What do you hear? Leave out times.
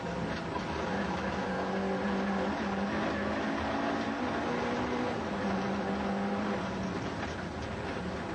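Ford Escort Mk 2 rally car's engine heard from inside the cabin, driven hard at high revs, its pitch climbing slowly and falling back several times, over steady road noise.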